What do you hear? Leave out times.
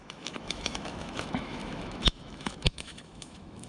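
Wood campfire crackling, with scattered sharp pops.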